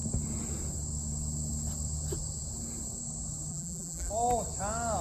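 A steady, high-pitched insect chorus. About four seconds in comes a brief pitched call of a few rising-and-falling notes.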